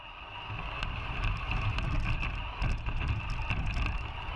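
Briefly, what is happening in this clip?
Battery-electric RC 4x4 truck driving through deep snow, heard from a camera mounted on the truck: a steady high motor and gear whine over heavy rumble and rattling from the chassis.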